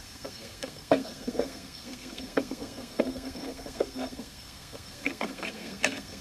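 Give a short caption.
Hands handling a clear plastic container, bamboo sticks and rubber bands: bursts of small clicks, taps and rustles.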